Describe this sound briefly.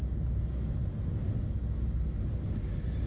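Steady cabin noise of an Airbus A320 airliner in flight: the low rumble of the engines and rushing air, heard from inside the cabin, with a faint steady hum.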